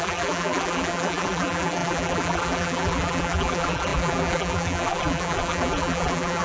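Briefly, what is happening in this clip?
Shallow mountain stream rushing over stones close by, with a small waterfall falling behind it: a steady, even rush of water.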